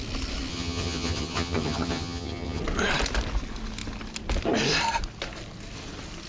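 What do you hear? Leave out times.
Niner Jet 9 RDO full-suspension mountain bike rolling along a dirt singletrack.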